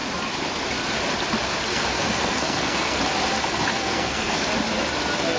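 Steady rushing water noise from swimmers splashing as they race in the pool, heard as an even hiss.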